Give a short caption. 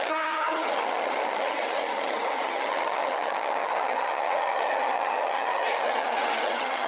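A Class 73 electro-diesel locomotive hauling yellow test-train coaches passes close by.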